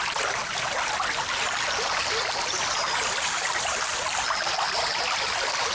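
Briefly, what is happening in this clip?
Running water from a stream, babbling steadily with fine splashing and trickling.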